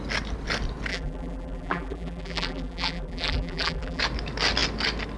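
Hand-twisted wooden seasoning mill grinding, a run of short rasping grinds about two or three a second, with one sharp click about two seconds in.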